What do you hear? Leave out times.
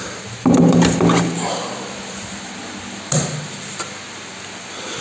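Steel spatula spreading and scraping gypsum plaster across a wall in irregular strokes, with a few louder knocks.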